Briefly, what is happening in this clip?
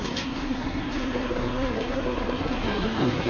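Inside a moving train carriage: a steady rumble with a constant low hum and a few faint clicks.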